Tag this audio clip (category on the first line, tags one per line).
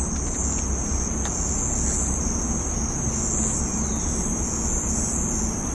Soundscapes > Urban
field-recording
water
bay
waves
morning
barge
lapping